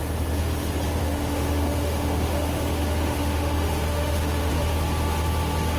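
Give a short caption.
Milking parlour machinery running with a steady low hum.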